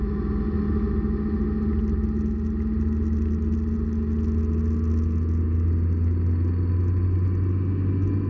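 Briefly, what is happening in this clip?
Motorcycle engine running steadily under load, heard from on board with road and wind rush.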